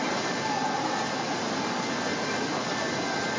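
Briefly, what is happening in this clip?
Horizontal flow-wrapping machine on a packaging line running: a loud, steady mechanical noise with a couple of faint steady high whines above it.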